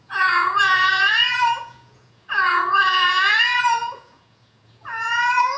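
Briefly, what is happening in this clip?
Recorded cat meows played back through a device speaker.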